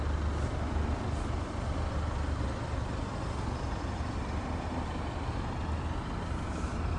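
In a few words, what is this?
car engine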